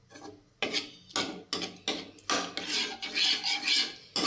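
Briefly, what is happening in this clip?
Steel ladle scraping and stirring in a non-stick pan, working curd into thick cooked masala.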